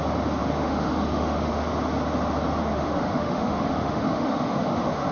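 Northern Ireland Railways Class 3000 diesel multiple unit's underfloor diesel engines idling steadily with a constant low hum while the train stands still.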